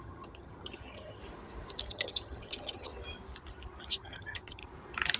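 Small plastic clicks of a TV remote's buttons pressed in quick runs, thickest a little after one and a half seconds in. A brief handling rustle comes about five seconds in.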